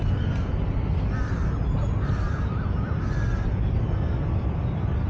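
Crows cawing: several short, harsh calls close together about one and a half to three and a half seconds in, over a steady low rumble.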